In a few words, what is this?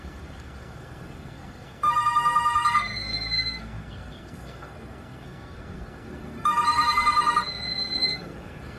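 telephone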